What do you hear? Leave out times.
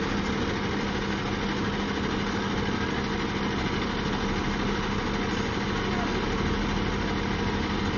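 Diesel engine of a rotary piling rig running steadily, a constant even drone.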